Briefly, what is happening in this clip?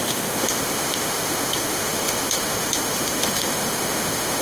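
Roborovski dwarf hamsters cracking and nibbling seeds: irregular, sharp little clicks in loose clusters, over a faint steady hiss.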